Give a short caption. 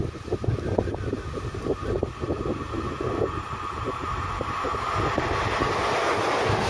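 Electric locomotive BB 7409 hauling a rake of passenger coaches past at speed. Rail noise and a steady high whine build as the train approaches.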